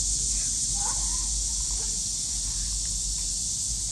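Steady high-pitched insect chorus over a low rumble, with a faint voice rising briefly about a second in.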